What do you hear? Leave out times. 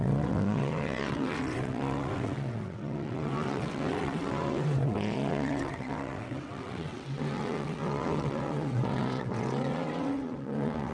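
Car engine revving hard while the car spins its tyres in burnouts and donuts, with the rear tyres squealing and skidding.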